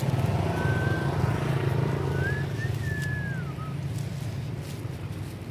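A motor vehicle's engine running steadily as a low hum that slowly fades, with a few thin whistled calls that rise and fall in pitch about half a second in and again around the middle.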